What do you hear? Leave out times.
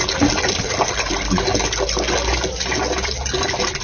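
Water splashing and dripping while a wet rottweiler is scrubbed by hand and rinsed with water poured from a plastic mug.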